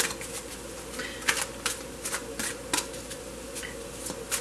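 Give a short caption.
Tarot cards being handled.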